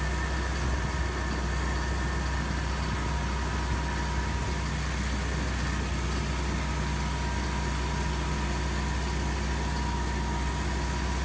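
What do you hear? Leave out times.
Vehicle engine running steadily, heard from inside the cab while driving through floodwater.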